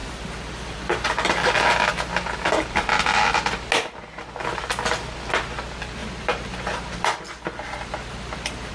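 Packaging being handled: rustling and crinkling for a few seconds, then a few separate sharp clicks and taps as small toy blasters are picked up and set down.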